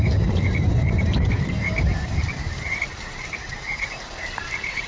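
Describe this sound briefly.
Rainforest ambience.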